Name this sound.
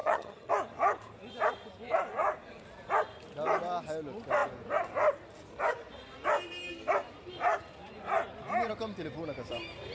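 dog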